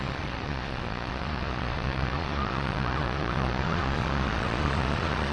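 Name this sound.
siren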